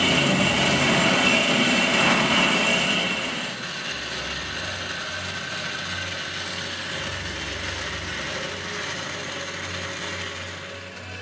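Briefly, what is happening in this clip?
Metal-cutting band saw running, its WESPA blade sawing through metal stock clamped in the vise with a steady, high-pitched ring.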